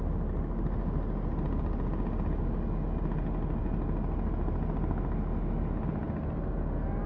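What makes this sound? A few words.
ambient noise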